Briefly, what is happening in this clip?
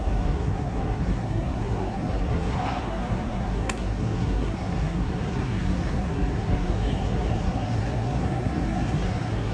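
KAI diesel-electric locomotive hauling a container freight train, its engine rumbling as it approaches.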